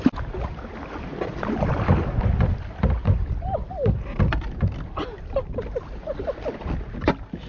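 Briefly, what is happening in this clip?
Sea kayak being paddled through narrow rocky channels: water splashes and sloshes around the hull with each paddle stroke, and there are frequent short knocks and splashes throughout.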